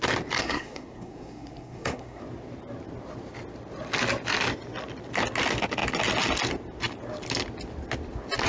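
Small plastic candy wrapper being handled and torn open along its rip line, crinkling and crackling in short irregular bursts.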